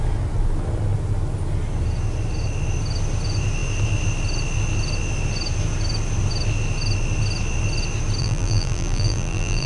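Crickets chirping at night: from about two seconds in, a steady high trill with a rhythmic chirp about three times a second, over a low background rumble.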